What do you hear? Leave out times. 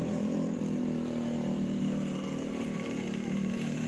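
Electric hair clipper running close by with a steady, unbroken buzz.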